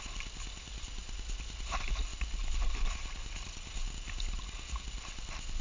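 Low, uneven rumble of wind buffeting the microphone, with a scatter of light clicks and taps at irregular moments, the loudest a little after two seconds in and near three seconds.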